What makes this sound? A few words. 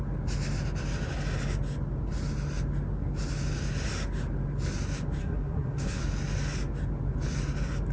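marker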